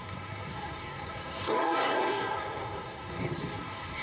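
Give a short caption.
Norfolk Southern road diesel locomotive sounding its air horn in the long-long-short-long pattern, the signal for a grade crossing, with the train's rumble between blasts.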